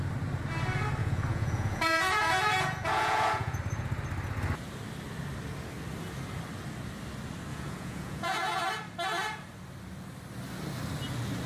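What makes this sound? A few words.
bus horn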